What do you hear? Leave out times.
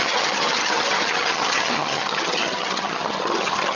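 Rice being stir-fried in a hot pan.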